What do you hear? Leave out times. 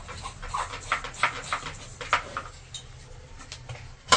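Irregular plastic and metal clicks and knocks as a round plastic light fixture is handled and screwed onto a tiled bathroom wall.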